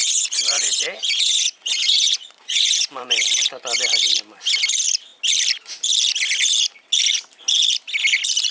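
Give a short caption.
Hand-fed pacific parrotlet and budgerigar chicks begging for food: rapid, raspy, high-pitched begging calls in quick runs with short breaks.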